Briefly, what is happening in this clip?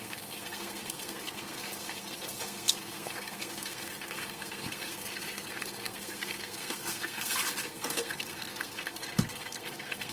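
Chicken pieces deep-frying in hot oil, a steady sizzle.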